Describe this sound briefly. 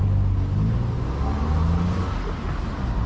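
A car engine pulling away and speeding up off-camera.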